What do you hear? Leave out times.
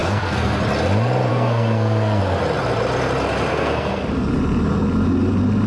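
Porsche 914/6 GT's flat-six racing engine revved in blips, its note rising and falling several times.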